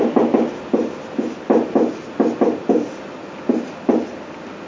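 Dry-erase marker writing on a whiteboard: a quick run of short squeaky strokes, with a brief pause about one and a half seconds in, stopping about four seconds in.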